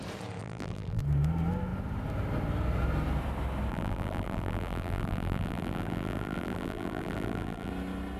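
1967 Lamborghini 400 GT's four-litre V12 engine accelerating on the road. The revs climb sharply about a second in, then the engine note rises slowly and steadily as the car pulls.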